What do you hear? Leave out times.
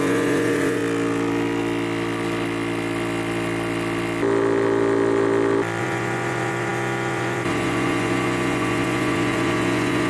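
Yong Heng 4500 psi PCP air compressor switched on and running steadily, a constant mechanical hum with several fixed tones, as it pumps air into an empty high-pressure tank.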